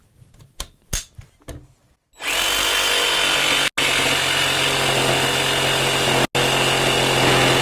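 Clicks as a jigsaw blade is seated in a DeWalt jigsaw's clamp. Then, about two seconds in, the jigsaw starts and runs steadily, with two brief breaks, as a Diablo reverse-cut wood blade saws through a board. The blade struggles, making it a lot harder to cut.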